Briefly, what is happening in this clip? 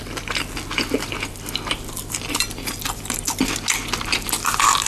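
Chewing and crunching of a breaded schnitzel sandwich with cheese, heard close up as many small crisp crunches.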